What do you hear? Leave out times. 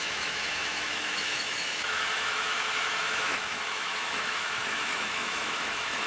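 Jigsaw running steadily while a cordless drill spins wooden stock against its reciprocating blade: a steady motor whine mixed with the rasp of wood being shaved into a dowel.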